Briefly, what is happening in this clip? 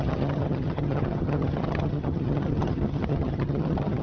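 Heavy wind buffeting the microphone over the low drone of a bass boat's Evinrude E-TEC 250 two-stroke V6 outboard and the hull running on the water at high speed, as the boat accelerates from about 38 to 59 mph.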